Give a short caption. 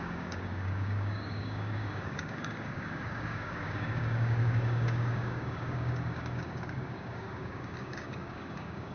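Passing road traffic: vehicle engines swelling and fading in a steady wash of road noise.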